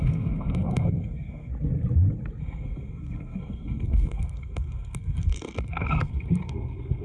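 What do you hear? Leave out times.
Muffled underwater sound of moving water: a steady low rumble with gurgling, broken by scattered short clicks and knocks.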